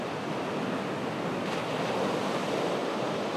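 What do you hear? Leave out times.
Ocean surf at low tide washing onto a beach: a continuous rush of breaking waves. It swells gently in level rather than landing as single big crashes.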